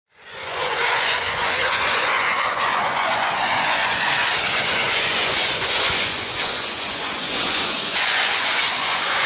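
Jet aircraft engine noise of a display jet flying overhead: a steady rushing sound that fades in after a brief silence and gets a little louder about eight seconds in.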